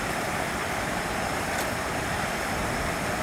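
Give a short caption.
Steady outdoor background noise, a hiss and rumble like distant traffic.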